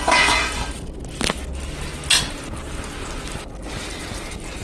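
A spatula stirring curry in a stainless steel pot: a wet stirring sound with a ringing knock against the pot about a third of a second in, then two sharp clicks about a second apart.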